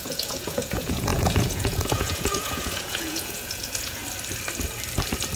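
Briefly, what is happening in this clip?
Onion and garlic sautéing in oil in a rice cooker's inner pot: a steady crackling sizzle with many small pops.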